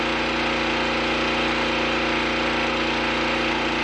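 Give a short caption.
Pressure washer engine running steadily at one constant speed, with a steady hiss of spray from the rotary surface cleaner working the concrete.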